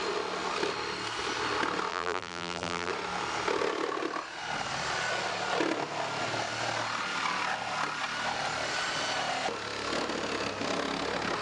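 Reciprocating saw (Sawzall) cutting through a car body, running continuously with brief dips about two and a half, four and a half and nine and a half seconds in.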